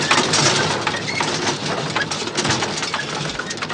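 Wooden-and-metal handcart rattling and clattering as it is pushed over cobblestones, growing fainter as it moves away, with a few short high chirps.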